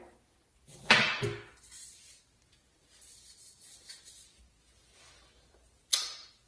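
Brief handling noises of plastic sink-drain parts: a short swish about a second in, then a single sharp plastic click about six seconds in, with near quiet between them.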